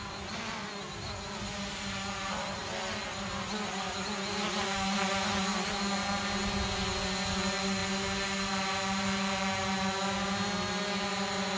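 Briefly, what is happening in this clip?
Hubsan Zino Pro quadcopter's propellers buzzing as it hovers and flies low close by.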